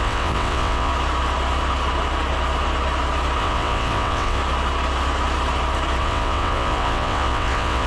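Heavy truck engine idling steadily, a constant low rumble.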